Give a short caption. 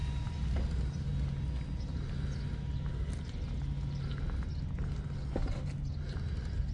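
Steady low rumble of wind buffeting the microphone while riding a bicycle.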